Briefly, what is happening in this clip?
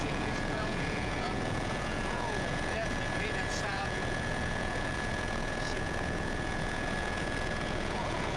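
Helicopter in flight heard from inside the cabin: loud, steady rotor and engine noise.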